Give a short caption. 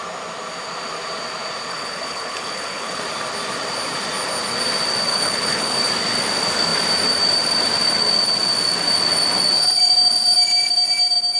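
EP07 electric locomotive and its passenger coaches rolling into the station.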